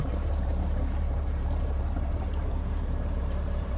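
Fire rescue boat's engines idling at the dock with a steady low rumble, and water splashing alongside.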